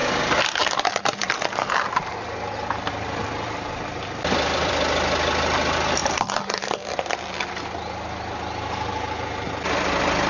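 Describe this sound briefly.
Car tyre rolling slowly over small plastic and toy objects and crushing them.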